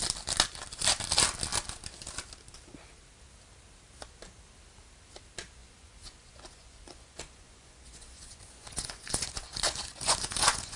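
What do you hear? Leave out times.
Chronicles baseball card packs being torn open by hand, with the wrappers crinkling.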